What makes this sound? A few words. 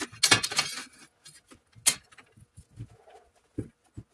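angle grinder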